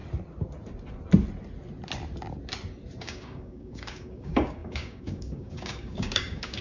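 A Great Dane and a puppy playing: scattered thumps, taps and scuffles of paws and bodies, the loudest a sharp thump about a second in, with further knocks near the middle and end.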